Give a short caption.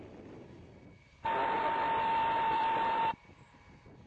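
Tupolev Tu-154M's three Soloviev D-30KU-154 turbofans running at taxi power: a steady jet rumble with a high whine.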